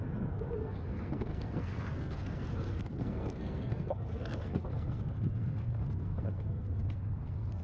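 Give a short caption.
Steady low rumble of outdoor background noise, with a few faint clicks and knocks.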